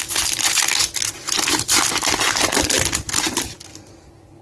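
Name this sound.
foil wrapper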